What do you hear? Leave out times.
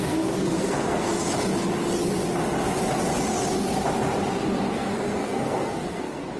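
Keihan 2600-series electric train pulling away from a station stop and accelerating past: its traction motors give a whine that climbs steadily in pitch over rolling wheel-on-rail noise.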